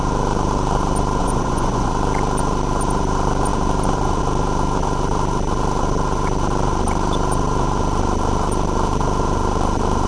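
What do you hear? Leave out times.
Steady engine-like drone with a constant machine hum that does not change.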